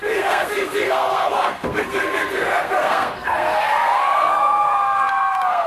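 A football team shouting together in a huddle: many young men's voices yelling at once, building into a long, held group yell from about three seconds in that falls off in pitch at the end.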